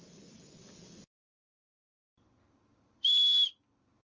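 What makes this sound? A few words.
whistle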